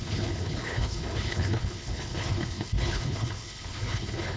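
Fried struffoli dough balls being stirred and turned with a spatula in a nonstick frying pan of melted honey: a soft, steady scraping and shuffling, with one light bump a little past halfway.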